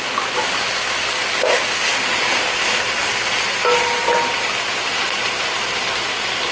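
Chopped onions sizzling as they fry in hot oil, a steady hiss. A stirring utensil knocks against the pan twice, about one and a half seconds in and again about halfway, the second knock ringing briefly.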